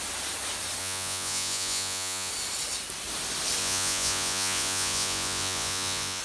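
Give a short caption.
Gloved hands scrubbing a steel Colnago Master bicycle frame with a cloth and bristle brushes.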